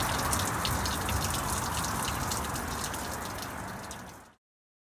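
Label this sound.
trickling water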